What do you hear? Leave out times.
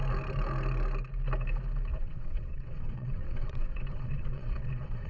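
Wind buffeting the microphone of a low-mounted action camera on a moving mountain bike, a steady low rumble, with the knobby tyres rolling on a sandy dirt track.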